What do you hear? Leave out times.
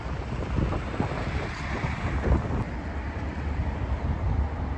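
Wind buffeting the microphone with a low rumble, over road traffic passing at an intersection.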